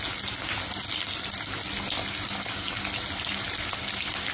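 Chopped garlic and green chilli, with cumin and fenugreek seeds, sizzling in hot mustard oil in a kadhai: a steady hiss full of small crackles and pops. This is the tempering (tadka) stage, the garlic being left to brown.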